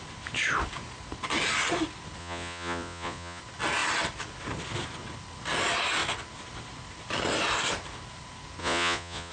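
Petrified Fish Beluga folding knife's factory edge slicing through brown paper in a paper-cutting sharpness test: six brief slicing strokes, spaced a second or two apart.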